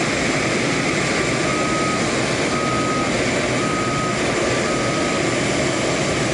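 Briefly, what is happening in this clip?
Steady jet turbine roar from an Airbus A380 during pushback.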